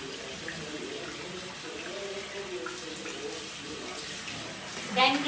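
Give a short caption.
A bathroom tap running steadily into a washbasin while hands are rinsed under the stream, with a faint voice underneath.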